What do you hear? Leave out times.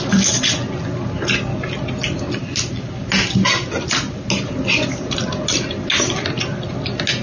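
Eating sounds of shellfish being peeled and eaten by hand at the table: irregular clicks and clinks of cutlery against dishes and of shells being handled.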